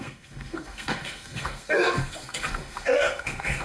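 Two short, excited laughing outbursts from young men, about two and three seconds in, over scuffling and light knocks as they move about.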